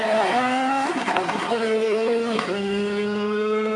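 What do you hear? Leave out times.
A Ford RS200 race car's engine revving hard as it accelerates past, its pitch dropping at each gear change.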